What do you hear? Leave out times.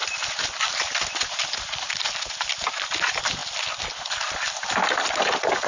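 Footsteps through leaf litter and low forest undergrowth during a canoe portage: an irregular patter of light crunches and rustles.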